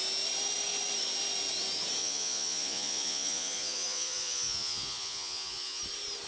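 Electric ducted fans and wing lift fans of a VTOL RC jet prototype whining at high power as the model lifts off into a low hover. Several high-pitched tones rise in pitch at first, then hold steady with small shifts.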